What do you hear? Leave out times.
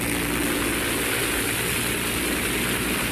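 The TMC Dumont motorcycle's six-cylinder Rolls-Royce Continental aircraft engine, an air-cooled flat-six, running steadily as the bike is ridden along the street.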